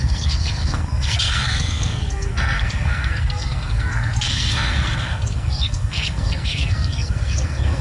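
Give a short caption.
Several birds calling outdoors.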